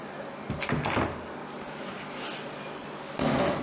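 A door knocking twice lightly about a second in, then slamming shut with a loud bang near the end.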